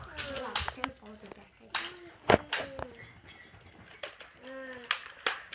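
Toy Nerf blasters being handled and fired: several sharp pops and clacks at irregular intervals, with short bits of a child's voice between them.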